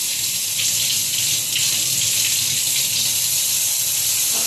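Kitchen faucet running into the sink while raw chicken wings are rinsed under the stream, with a few brief splashes as the water hits them.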